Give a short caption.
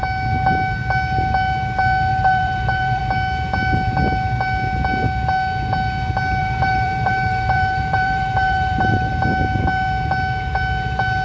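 Railway level-crossing warning alarm sounding from the crossing post's loudspeaker, one steady high tone held without a break, over the low rumble of idling motorbikes and traffic waiting at the closed crossing. The alarm means a train is due.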